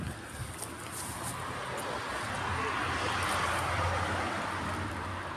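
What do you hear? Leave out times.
Indistinct voices over passing road traffic that swells and fades a few times, with scattered clicks and bumps.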